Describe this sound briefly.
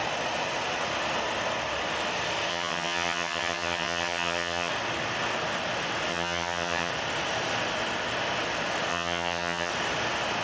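Boeing 737-700's CFM56-7B jet engines running steadily at low power on the apron.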